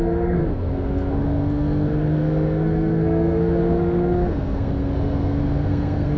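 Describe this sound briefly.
Porsche 911 Turbo S (992) twin-turbo flat-six at full-throttle acceleration after a launch-control start, heard inside the cabin. The engine note climbs and drops with each quick upshift, the shifts coming further apart.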